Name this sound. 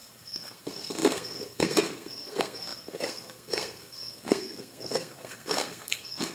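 cricket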